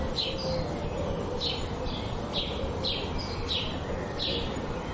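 A bird chirping over and over, short high falling chirps about two a second, over a steady outdoor background.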